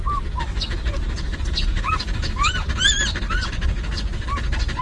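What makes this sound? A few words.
puppy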